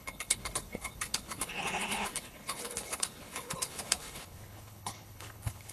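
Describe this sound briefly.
Hand-cranked winch clicking rapidly as it lowers a whole lamb into a pit oven.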